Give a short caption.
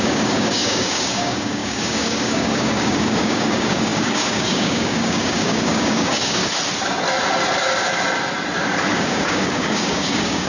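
Machinery of a PET water-bottling line running.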